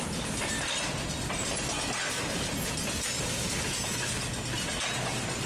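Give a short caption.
Freight train covered hopper cars rolling over a road crossing, wheels clacking over the rail joints.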